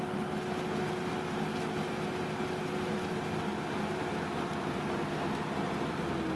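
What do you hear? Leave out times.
John Deere 5510N tractor running with its mounted vineyard leaf remover, whose rollers pull in and shred the leaves.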